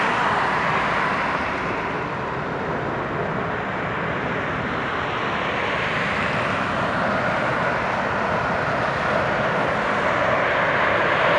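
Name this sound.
jet airliner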